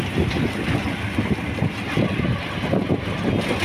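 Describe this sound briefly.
Auto-rickshaw running along a road, heard from inside the passenger compartment: its small engine going with a dense, uneven rattle.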